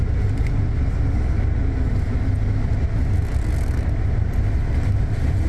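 Steady, loud low rumble of a coach bus's engine and running gear, heard from inside the passenger cabin.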